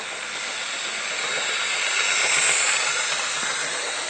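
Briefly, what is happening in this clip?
Hornby Railroad Class 06 OO-gauge model shunter running on sectional track: a steady whirr of its small electric motor and rolling wheels.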